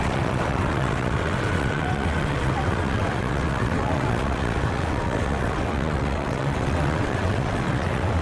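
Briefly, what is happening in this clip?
Busy street ambience.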